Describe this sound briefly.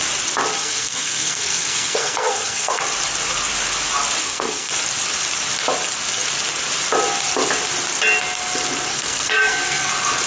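Chopped onions sizzling in hot oil in a frying pan: a steady hiss.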